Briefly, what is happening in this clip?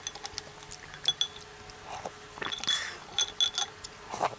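Mussel shells clicking and clinking against one another, the ceramic bowl and a metal spoon as steamed mussels are picked out and pried open by hand: many small, irregular sharp clicks.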